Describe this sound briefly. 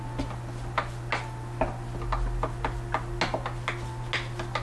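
Irregular clicks and taps of a hand and spoon scraping ground yellow split peas out of a plastic food-processor bowl, over a steady low hum.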